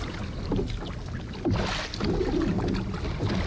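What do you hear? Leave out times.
Kayak paddle strokes splashing in the water, with irregular sharp splashes and knocks, over wind on the microphone.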